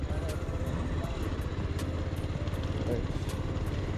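Motorcycle engine running steadily at low speed while riding over a rough, stony dirt road, with occasional sharp clicks.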